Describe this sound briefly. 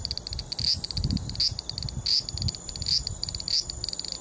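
Large brown cicada (abura-zemi, Graptopsaltria nigrofuscata) calling in its broken 'gii-gii-gii' form.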